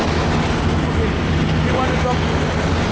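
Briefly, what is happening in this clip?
Asphalt paver's diesel engine running with a steady low drone while it lays the road surface.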